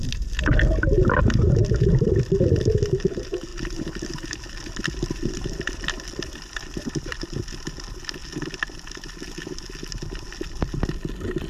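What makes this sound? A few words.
water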